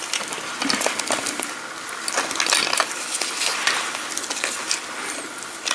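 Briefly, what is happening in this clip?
Puppies chewing and tugging at paper on a toy car.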